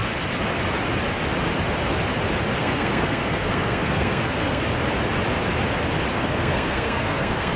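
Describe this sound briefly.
Steady, loud rush of airflow hitting a camera mounted outside a C42 microlight in flight, an even hiss with no engine note standing out.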